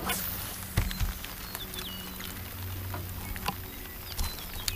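Scattered light knocks and clicks from handling a freshly caught bluegill in a boat, over faint rain patter and a low steady hum, with a few short high chirps.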